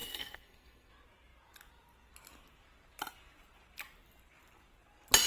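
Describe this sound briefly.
Metal spoon and fork clinking and scraping on a plate while eating, in scattered short strikes.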